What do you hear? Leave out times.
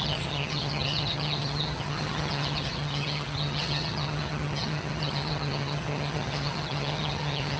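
Small birds chirping and twittering in quick high notes, over a steady low hum.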